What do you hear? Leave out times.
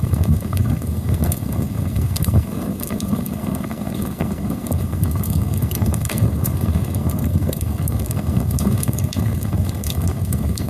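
Burning plastic of a small fan crackling, with scattered sharp pops, over a steady low rumble of flames.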